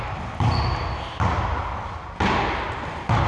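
Basketball bounced on a gym floor: five bounces about a second apart, each echoing in the hall. A brief high squeak sounds about half a second in.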